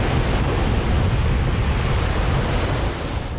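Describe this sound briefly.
Rough sea surf breaking and washing up a sandy beach, with strong gusting wind buffeting the microphone as a deep rumble.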